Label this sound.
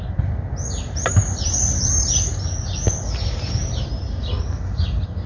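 bird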